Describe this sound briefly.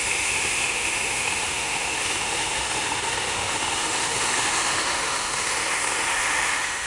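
Hot cast aluminum quenched in a bucket of water, hissing and sizzling loudly as the water boils against the metal.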